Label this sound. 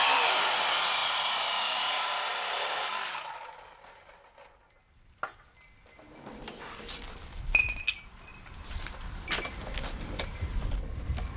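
miter saw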